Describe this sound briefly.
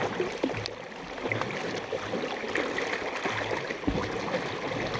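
Water rushing and splashing along the hull of a large canoe under way, with irregular splashes from paddle strokes in the water.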